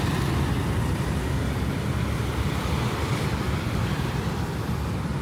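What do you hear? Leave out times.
Street traffic.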